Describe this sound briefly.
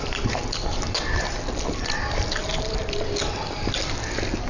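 Fingers mixing cooked rice with chicken curry gravy on a steel plate: soft wet squishing with scattered small clicks throughout.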